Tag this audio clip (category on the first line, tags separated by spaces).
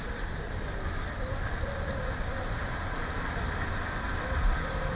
Soundscapes > Nature
field-recording data-to-sound modified-soundscape weather-data sound-installation nature Dendrophone artistic-intervention raspberry-pi phenological-recording alice-holt-forest natural-soundscape soundscape